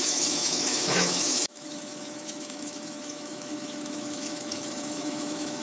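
Marinated chicken drumsticks sizzling as they shallow-fry in oil in a pan, a steady hiss. The sizzle drops abruptly to a quieter level about one and a half seconds in and carries on with faint crackles.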